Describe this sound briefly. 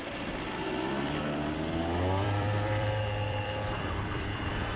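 Suzuki LT80 ATV's small two-stroke single-cylinder engine being ridden, revving up and down.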